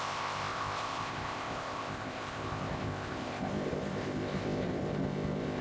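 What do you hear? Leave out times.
Steady rushing tornado wind and storm noise from a film soundtrack.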